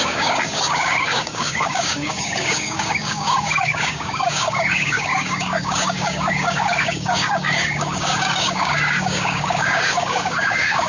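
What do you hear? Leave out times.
Ducklings peeping in a chorus of many short, overlapping high calls, with a faint low steady hum beneath.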